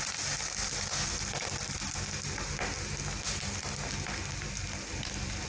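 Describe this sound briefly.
An egg is frying in hot oil in a wok, crackling and popping.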